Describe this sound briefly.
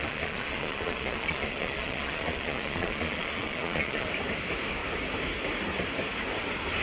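Long freight train of open-top wagons hauled by an ET22 electric locomotive rolling past at speed, with a steady rumble and wheels clattering over rail joints.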